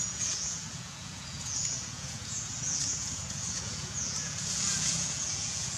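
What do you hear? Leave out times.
Forest ambience.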